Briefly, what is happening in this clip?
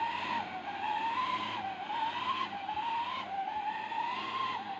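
Mitsubishi Fuso Canter 4x4 dump truck's diesel engine revving up and down again and again as it pulls through deep mud.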